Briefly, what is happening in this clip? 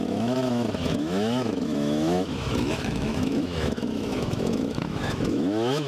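A KTM 125 SX two-stroke single-cylinder dirt bike engine under the rider's throttle, its revs rising and falling over and over in quick blips while riding slowly over rough ground.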